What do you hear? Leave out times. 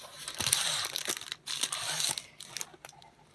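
Crinkling and rustling of packaging as a rolled diamond painting canvas in its plastic sleeve is handled and drawn out of a cardboard box.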